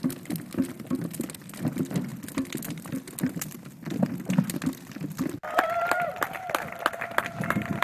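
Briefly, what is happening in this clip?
A large wood fire crackling steadily, with many sharp pops, as the timber frame of a replica longship burns.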